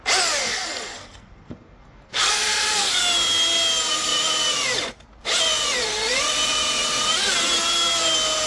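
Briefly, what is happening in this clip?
Milwaukee M18 dual-battery electric chainsaw fitted with an Oregon 72EXL full-chisel 3/8 chain, cutting hardwood.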